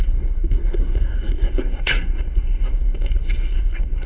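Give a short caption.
Close-up chewing and biting of fried capelin and boiled potato.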